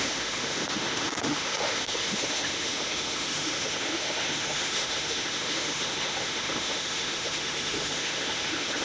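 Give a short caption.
A steady trickling of running water.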